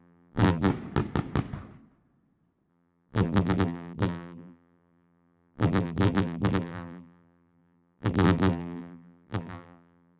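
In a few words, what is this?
fireworks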